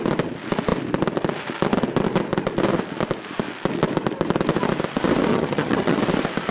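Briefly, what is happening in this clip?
Fireworks display finale: a dense, unbroken barrage of rapid bangs and crackling from many fireworks firing at once.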